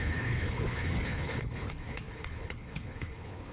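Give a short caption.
Sharp metal-on-metal taps from a wrench knocking on the pump's pipe flange fitting to work the joint apart.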